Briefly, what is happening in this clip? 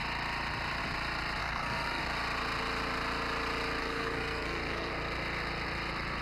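Diesel engine of a vacuum slurry pump unit running steadily under load while the pump discharges water through its hose.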